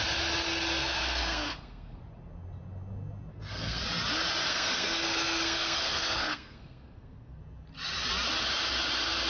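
Ryobi cordless drill running three times, each for two to three seconds, spinning up and winding down each time, as a 3/16-inch bit is run through pre-drilled holes in the urethane-finished wooden airframe to clear them.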